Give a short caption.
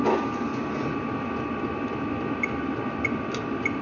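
Chinese diesel air heater running: a steady blower hum with a constant whine.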